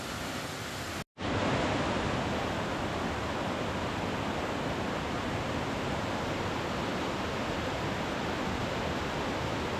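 Waterfall pouring over rock ledges into a creek pool: a steady rush of falling water. It cuts out briefly a little under one and a half seconds in, then comes back slightly louder.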